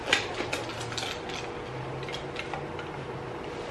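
A few light metallic clicks and clinks, mostly in the first second and a half, from the hardware of a small Balenciaga crossbody bag's strap as it is pulled on over the head.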